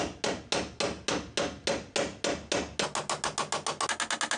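Hammer blows on the end of a steel motorcycle swingarm spindle, which is being used as a drift to drive a needle roller bearing into the swingarm pivot. Sharp metal-on-metal strikes with a short ring, about three a second at first, quickening to about six a second for the last couple of seconds.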